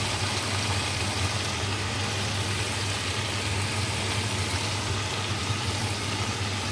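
Sausages frying in oil in a pan, a steady sizzling hiss over an even low hum.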